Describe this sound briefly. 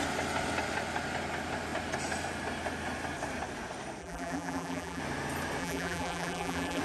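Diesel engine of heavy earthmoving machinery running steadily under work.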